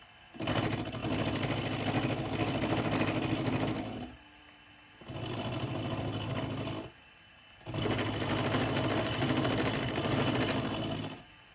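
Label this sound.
milling machine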